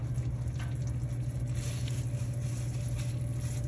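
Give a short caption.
Soft, faint taps and scrapes of a spatula mixing cherry tomatoes and parsley in a skillet, over a steady low hum.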